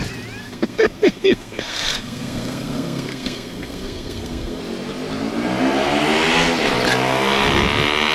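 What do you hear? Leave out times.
Honda C90 Cub's small single-cylinder four-stroke engine running at low speed and slowing as the bike rolls across a fuel station forecourt to the pump.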